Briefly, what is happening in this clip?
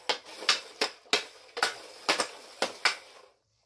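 CCM Ribcor Trigger 4 Pro composite hockey stick blade tapping a green training puck back and forth on plastic dryland tiles.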